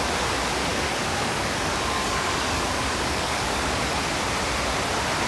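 Steady rush of falling water from the Cloud Forest conservatory's large indoor waterfall, an even, unbroken hiss.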